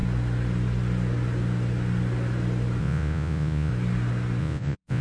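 Steady low hum with a hiss over it, unchanging in level, that drops out to dead silence for a moment a little over four and a half seconds in.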